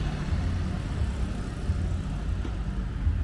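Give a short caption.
Busy street traffic: a steady low rumble of engines.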